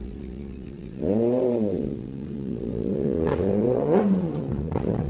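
An engine revving: a short blip about a second in, then a longer climb in revs that peaks and falls back about four seconds in.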